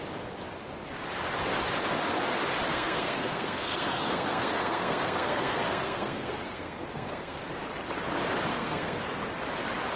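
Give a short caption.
Small sea waves breaking on a pebble beach and washing back.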